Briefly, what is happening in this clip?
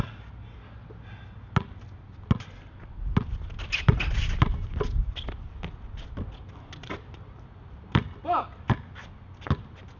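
Basketball dribbled on an outdoor concrete court.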